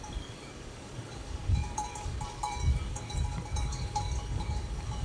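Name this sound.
sheep bell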